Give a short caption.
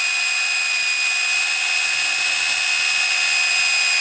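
900-watt electric drill running at steady full speed with an 18 mm flat spade bit boring into a wooden plank.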